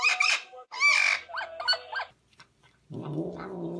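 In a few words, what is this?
cat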